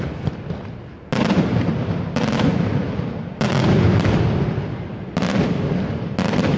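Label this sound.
fireworks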